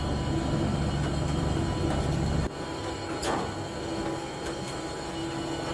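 A ship's engine drones steadily under the rush of water and wind. The deep part of the drone drops away abruptly a little under halfway through, and there is one brief knock about a second later.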